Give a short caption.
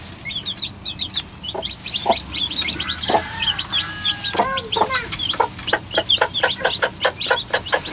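Newly hatched chicks peeping in short, high, falling chirps, with the broody mother hen clucking low among them.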